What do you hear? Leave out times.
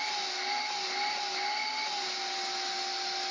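VAX Air Cordless Lift upright vacuum cleaner running with a steady motor whine and airflow hiss, in boost mode with raised suction.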